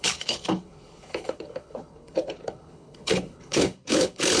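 Tools being moved about and set down on a workbench: scattered clinks and knocks, then a few louder scraping sounds near the end as a cordless impact driver is picked up.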